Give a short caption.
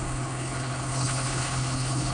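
Craftwell eBrush airbrush compressor running with a steady hum, with the hiss of air and liquid makeup spraying from the siphon airbrush swelling and fading as the flow is adjusted.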